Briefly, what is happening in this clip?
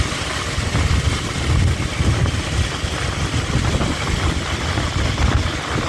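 Motorbike ride in city traffic: a small engine running, with wind rumbling on the microphone.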